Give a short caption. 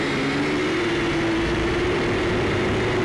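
Syma X5C-1 quadcopter's four small electric motors and propellers whining in flight, heard close up through its onboard camera.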